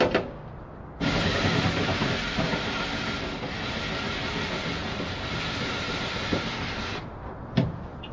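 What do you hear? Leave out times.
Cordless drill running steadily in two long runs, reaming out bolt holes in wood that have gone tight as the wood swelled.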